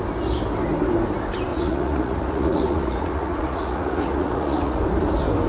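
Garden birds: a pigeon cooing low, with short faint chirps from small birds every half second or so, over a steady low rumble.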